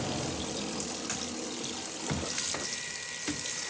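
Rinse water from a portable washing machine's drain hose running and splashing into a sink basin, with a few light knocks.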